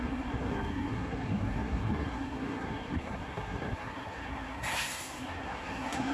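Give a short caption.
Mack LR Labrie Automizer side-loader garbage truck running at the curb, with a steady whine, a lower tone that comes and goes, and a few sharp knocks.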